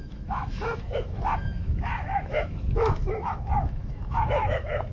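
Dog barking in quick short barks, about three a second, pausing briefly near four seconds in, over a steady low rumble.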